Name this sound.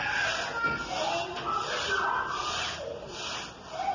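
sponge scrubbing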